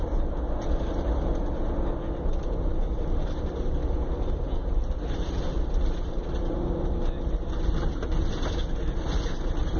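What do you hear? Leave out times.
Steady diesel engine and road noise heard from inside the passenger cabin of a 2015 Prevost coach bus, deep and constant.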